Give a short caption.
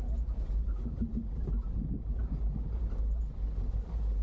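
A 4x4 vehicle driving on a rough off-road trail: a steady low rumble with scattered rattles, and wind buffeting the microphone.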